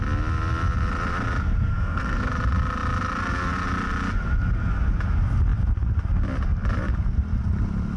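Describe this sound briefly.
Kawasaki KDX220 dirt bike's two-stroke single-cylinder engine running under riding load, its revs rising and falling over and over with the throttle.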